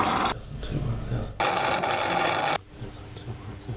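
A drink sucked noisily up through a drinking straw: two long rasping slurps of about a second each, the second starting about a second after the first ends.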